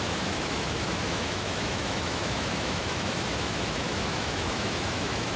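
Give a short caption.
Mountain waterfall pouring steadily: an even, unbroken rush of falling water that does not change in level.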